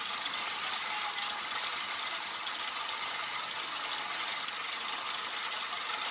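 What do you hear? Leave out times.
Wood lathe running with a chisel cutting into a spinning wooden spindle: a steady, dense, fast rattling scrape that carries on without a break.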